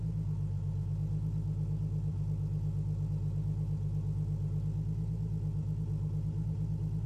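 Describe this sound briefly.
Engine exhaust.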